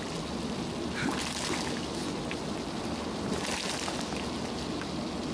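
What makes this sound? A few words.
mud pool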